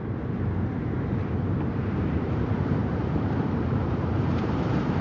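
Steady rushing road and wind noise of a moving car, fading up slowly.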